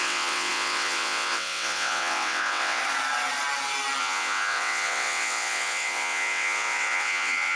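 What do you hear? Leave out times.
Oxy-fuel cutting torch hissing steadily as its jet cuts through thick steel plate.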